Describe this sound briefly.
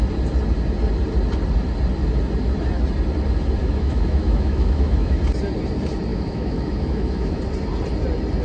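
Inside the cabin of an Airbus A320-family jet taxiing.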